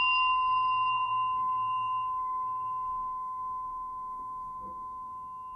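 A bell-like chime struck once: one clear ringing tone with a few higher overtones that dies away slowly and evenly.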